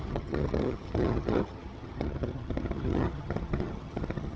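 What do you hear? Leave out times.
Trials motorcycle engine revving in short uneven blips, crackling and popping as the bike is ridden over rocks and through shallow water.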